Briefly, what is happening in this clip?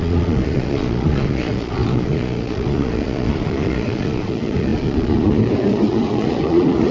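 A long freight train of hopper wagons rolling steadily past on the rails, with a couple of brief high wheel squeals.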